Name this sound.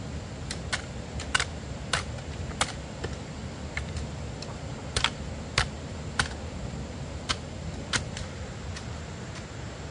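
taps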